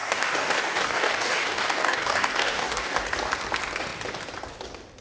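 Audience applauding: a dense clatter of many hands clapping that starts suddenly and fades away over the last second or so.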